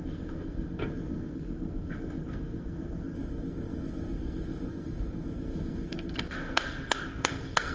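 Five sharp knocks in quick succession about six and a half seconds in, from tools striking metal during coil-spring and strut work, over a steady low hum.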